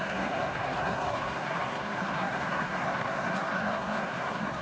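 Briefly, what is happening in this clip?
G scale model BR 218 diesel locomotive running along garden railway track, a steady hum that slowly fades as the train pulls away.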